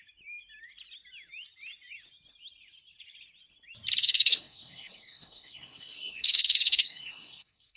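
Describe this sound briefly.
A chorus of small songbirds, including ciblek (bar-winged prinia), chirping without a break. Five much louder buzzy trills cut through it.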